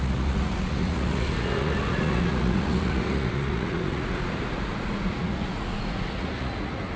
滿州門市, Manzhou Township - In front of the convenience store
In front of the convenience store, Bird sound, In the town center, Traffic sound